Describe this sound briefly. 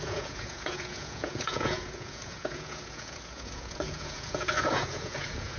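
Schupfnudeln (potato noodles) sizzling in hot butter and oil in a cast-iron Dutch oven. A utensil scrapes and clicks against the pot at irregular moments as they are stirred.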